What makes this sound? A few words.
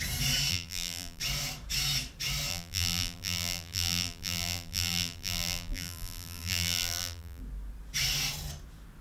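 robot servo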